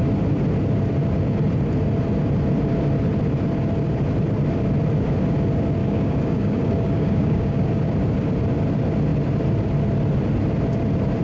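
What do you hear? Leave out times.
Steady cabin noise inside an Embraer E170 in flight: the drone of its wing-mounted GE CF34-8E turbofans and the rush of air past the fuselage, a low rumble with a steady mid-pitched hum on top.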